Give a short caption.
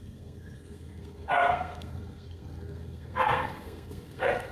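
A dog barking.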